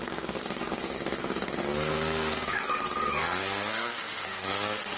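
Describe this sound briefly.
Small petrol engine of a lure-coursing machine running as it drags the lure, its pitch swinging up and down several times as it revs.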